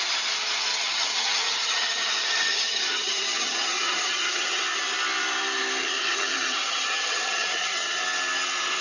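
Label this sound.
tile cutter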